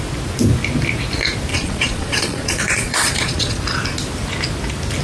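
Russian Blue cat chewing dry treats taken from a hand: a run of faint, crisp crunches over about four seconds, the loudest about three seconds in.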